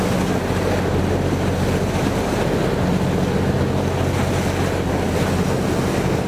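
A boat's engine running steadily with a low hum, under wind on the microphone and the rush of water past the hull.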